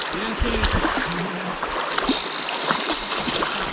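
River water gurgling and lapping against the gravel bank, with small splashes and gurgles throughout.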